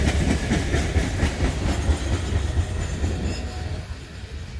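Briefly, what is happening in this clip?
Norfolk Southern coal hopper cars rolling past at close range: a low rumble with the steel wheels clicking over the rail joints.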